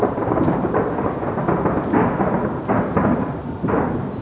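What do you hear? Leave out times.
Distant fireworks display, bursts going off in quick succession. The booms run together into a continuous rumble, with sharp cracks here and there.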